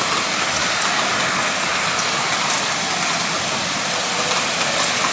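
Steady rain falling outside: a soft, even hiss with faint scattered drips.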